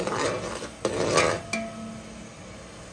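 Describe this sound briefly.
Pieces of dough deep-frying in oil with a steady sizzle.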